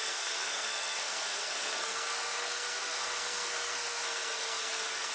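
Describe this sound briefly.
Wire wheel brush on a bench-clamped power tool running steadily while a steel spanner is held against it, scrubbing it clean. The motor hum shifts slightly in pitch a few times as the spanner is pressed in and eased off, under a steady scratchy hiss of wire on metal.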